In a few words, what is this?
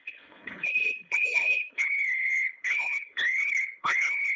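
puppy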